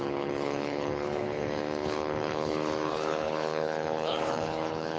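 Honda Forza 300 scooter's single-cylinder four-stroke engine running at a steady cruising speed, a constant drone heard from the rider's seat.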